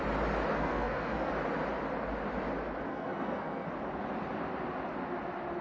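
Metro train pulling away from the station: a steady rumble of wheels and traction motors echoing along the platform, slowly fading as the train recedes.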